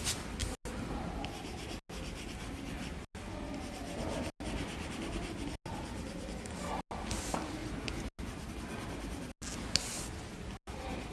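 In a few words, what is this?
pencil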